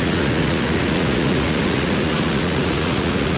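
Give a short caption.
Surf breaking on a sandy beach: a steady, even rushing noise with no single wave standing out.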